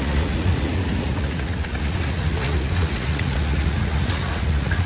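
Mud-laden floodwater of a flash flood rushing past, a loud, steady rush that is strongest in the low end.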